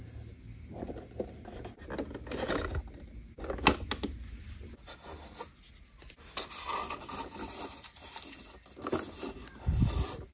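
Fingers rubbing, scraping and tapping on a plastic dollhouse kitchen unit and the papered inside of its upper cabinet compartment, with small clicks along the way. A dull knock near the end is the loudest sound.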